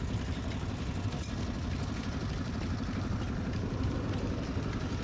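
Large International Harvester horizontal stationary gas engine running slowly and steadily.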